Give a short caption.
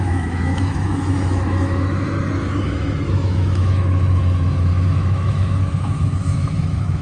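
Hydraulic excavator's diesel engine running steadily.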